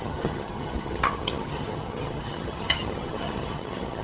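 Slotted steel spatula scraping and tapping against a bowl as cooked rice is scooped and turned over, with a sharp clink right at the start and fainter clinks about one and two and a half seconds in.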